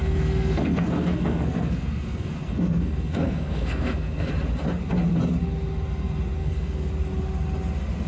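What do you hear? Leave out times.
Volvo MCT125C compact track loader's 74 hp JCB diesel running steadily as the machine drives on its rubber tracks.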